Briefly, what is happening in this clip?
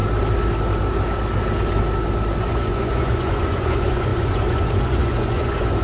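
A river boat's engine running steadily under way, a low drone with a thin steady whine above it, along with water rushing past the hull.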